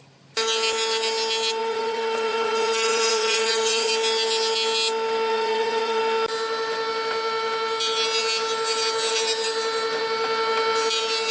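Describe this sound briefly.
A run of woodworking power tools.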